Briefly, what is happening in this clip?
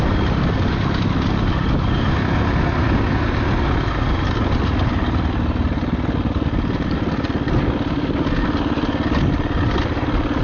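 Dirt bike engine running steadily under way on a rocky dirt trail.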